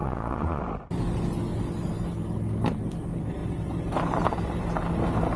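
A car driving with steady road noise. After a sudden cut about half a second in, the car's engine hums steadily at low speed, and from about three and a half seconds in there is a light crackle of gravel under the tyres.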